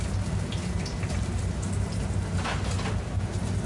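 Restaurant kitchen background: a steady low hum of kitchen equipment under a faint crackle, with a few small clicks and one brief clatter about two-thirds of the way through.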